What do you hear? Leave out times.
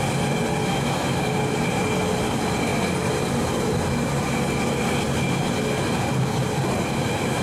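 Interior running noise of a London Underground 1992 Stock train at speed: a steady rumble of wheels on rail with a continuous high whine from the traction equipment.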